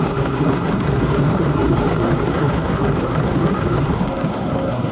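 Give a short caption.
Ford Model T's four-cylinder engine running steadily as the car is driven along, a fast even chugging heard from the open car.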